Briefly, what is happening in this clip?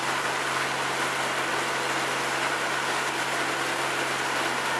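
Motorboat engine running steadily, heard from on board, as a constant low hum over an even hiss.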